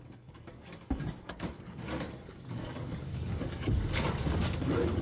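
A van's engine rumbling, with a few knocks and rattles inside the cabin. The engine grows louder from about four seconds in.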